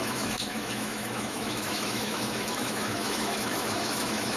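Steady background hiss, with one sharp small click about half a second in and a few faint ticks later, from a screwdriver working screws in a security camera's plastic lens housing.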